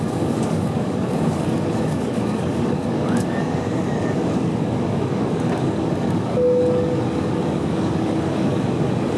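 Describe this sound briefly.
Airbus A320-232's IAE V2500 turbofans at takeoff thrust, heard inside the cabin over the wing: a steady engine and airflow rush with a low hum beneath, as the jet lifts off and climbs out.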